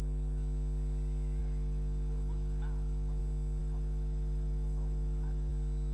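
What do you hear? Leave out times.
Steady electrical mains hum, low and unchanging, with a thin buzz of higher overtones above it.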